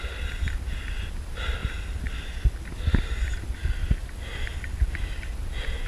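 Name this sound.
breathing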